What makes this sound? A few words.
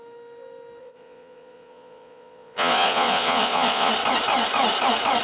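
starter motor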